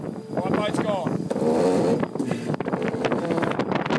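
Indistinct voices of a sailing yacht's crew over a steady rush of wind and water as the boat sails fast through choppy sea.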